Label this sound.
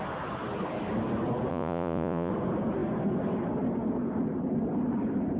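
jet aircraft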